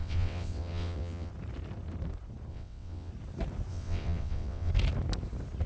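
Strong wind buffeting the camera microphone: a low, gusty rumble that swells and falls.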